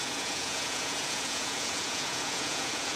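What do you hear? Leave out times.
AH-64D Apache attack helicopters running on the ground: a steady, unchanging turbine rush with a faint whine.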